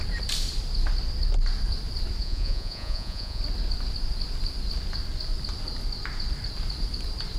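Insects calling in a steady high-pitched chorus with a fast, even pulse, over a low rumble; a sharp click about half a second in.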